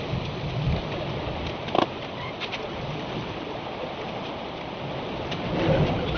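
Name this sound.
van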